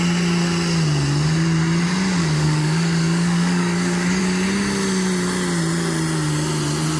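Engine of a pulling vehicle running loud at high revs as it drags the sled down the track. Its pitch sags about half a second in, recovers and wavers through the run.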